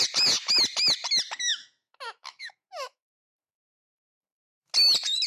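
Rose-ringed parakeet screeching in a rapid run of about four loud calls a second, then a few shorter downward-sliding calls, then after a pause another short burst of screeches near the end.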